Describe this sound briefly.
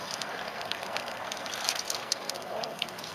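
Paper sandwich wrapper rustling and crinkling.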